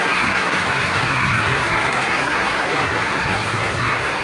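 Large audience in packed arena stands applauding, a dense, even clapping that holds steady throughout.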